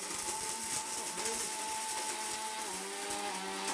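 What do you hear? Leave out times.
LG 850-watt copper-motor blender running with its small stainless-steel dry-grinding jar, pulverising brick chunks into fine powder: a loud grinding noise with a steady motor whine.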